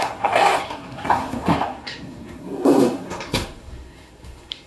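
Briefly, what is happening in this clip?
Ice cubes clattering and clinking into a short glass.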